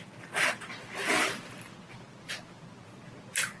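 Clear plastic garment bag rustling and crinkling faintly as a sweatshirt is pulled out of it, with a few soft clicks.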